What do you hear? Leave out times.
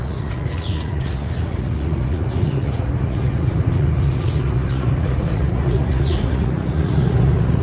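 Insects droning steadily at one high pitch, with a few short chirps over them.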